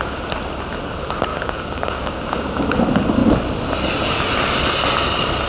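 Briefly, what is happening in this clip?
Heavy rain falling: a steady hiss of rain with scattered sharp ticks of drops striking nearby surfaces.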